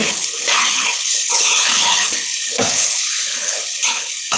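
A steel spoon stirring and scraping a dry mix of rice, dal and chopped vegetables in a pressure cooker, the mix frying and sizzling in the oil on low flame. Two sharp knocks of the spoon on the pot, one about three seconds in and one near the end.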